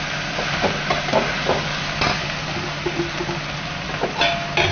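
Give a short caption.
Vegetables sizzling as they stir-fry in a metal wok, with a metal spatula scraping and tapping against the pan as it turns them.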